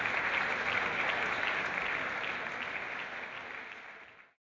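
Applause from members of parliament after a speech, a dense patter of many hands clapping. It fades from about two and a half seconds in and cuts off abruptly near the end.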